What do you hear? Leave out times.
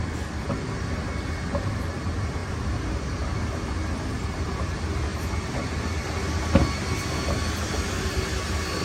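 Escalator running: a steady low mechanical rumble from the moving steps and drive.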